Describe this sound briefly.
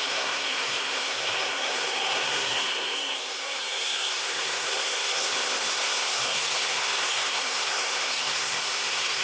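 Multirotor drone's electric motors and propellers: after a sharp click, the motors spin up to a whirring idle.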